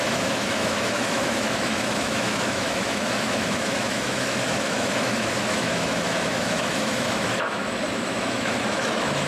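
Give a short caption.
Mereen-Johnson rip saw and its FastTrack infeed conveyor running steadily: a loud, continuous machine noise with a thin high whine, dipping briefly a few times.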